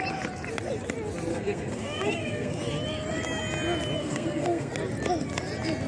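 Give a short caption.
Voices of children and adults on an open plaza, with chatter and two long drawn-out calls.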